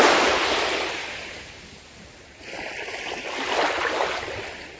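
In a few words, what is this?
waves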